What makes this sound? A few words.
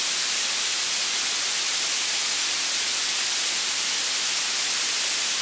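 tape hiss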